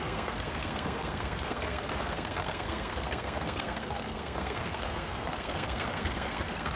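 Steady rain-like hiss of water spray and tuna splashing at the surface beside a pole-and-line fishing boat, with a low rumble underneath.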